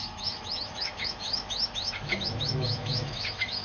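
Munia (emprit) nestlings chirping: a rapid, unbroken run of short, high, rising chirps, several a second.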